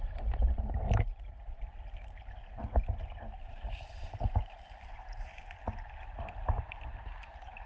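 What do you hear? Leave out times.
Steady rush of river water running over rocks. Under it is a low, uneven rumble, and scattered clicks and knocks come through now and then.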